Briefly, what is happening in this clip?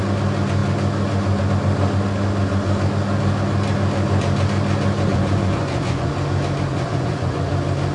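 Candy Superautomatic 98 washing machine's motor humming steadily as it turns the drum of wet, sudsy towels in the wash.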